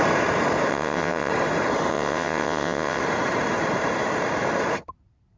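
Handheld gas torch flame hissing steadily as it heats a copper refrigerant-line joint for silver soldering. The hiss cuts off suddenly about four and a half seconds in.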